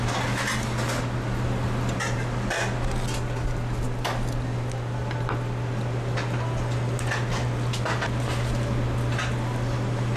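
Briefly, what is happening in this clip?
Knife work on a plastic cutting board while trimming yellowtail fillets: irregular light taps, knocks and scrapes of the blade and fish pieces on the board, over a steady low hum.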